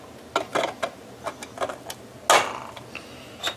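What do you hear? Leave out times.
Irregular plastic clicks and clacks of rocker switches being pushed and snapped into rectangular cut-outs in a plastic project box, some louder than others.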